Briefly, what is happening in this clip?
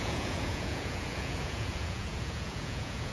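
Steady roar of Brush Creek Falls and its creek running high and muddy in flood after heavy rain.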